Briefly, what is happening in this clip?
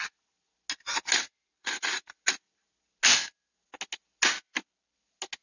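Scattered sharp mechanical clicks of a TEAC A-360S top-load cassette deck's keys and controls being worked by hand, about seven in all.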